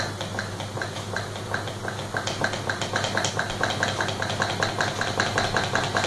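Regular light clicking from a Volvo 940 instrument cluster under bench test, speeding up from about three to about six clicks a second as the speedometer reading climbs, then stopping near the end. A steady low electrical hum runs underneath.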